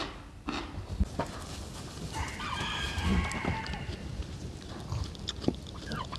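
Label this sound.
chicken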